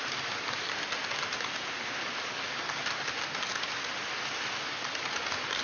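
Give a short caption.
HO-scale model freight cars rolling past on the track: a steady rolling clatter of wheels on rail, made of many tiny clicks, swelling and easing a little as the cars go by.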